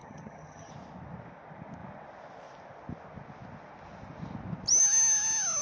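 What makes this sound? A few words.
dog whistle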